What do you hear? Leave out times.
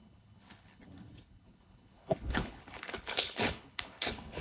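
Hands kneading and squeezing glossy clay slime: irregular sticky crackling and squelching. The sound comes in spells with short pauses.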